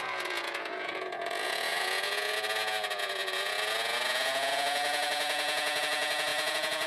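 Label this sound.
motorcycle engine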